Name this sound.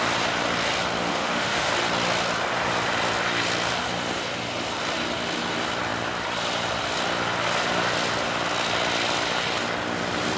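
aircraft engine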